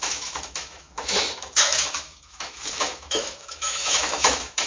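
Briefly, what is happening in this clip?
A long thin cable being uncoiled and pulled through the hands.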